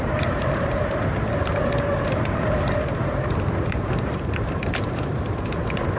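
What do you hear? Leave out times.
Vehicle noise: a rumble with scattered sharp clicks and knocks.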